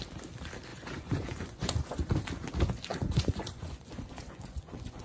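Irregular clacks, taps and rustling as a rolled diamond painting canvas and its packaging are handled on a wooden table.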